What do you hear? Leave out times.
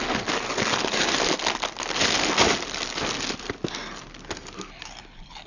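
Cardboard cereal box opened and its plastic inner bag crinkled and torn open.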